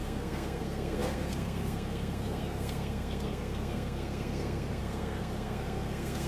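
A houseboat's engine running steadily as the boat cruises, a constant low hum. Birds chirp in short falling notes over it, several in the middle stretch.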